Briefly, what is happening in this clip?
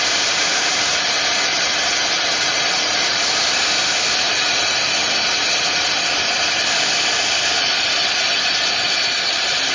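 CNC router spindle running at speed with a steady whine while its small end mill cuts into the workpiece.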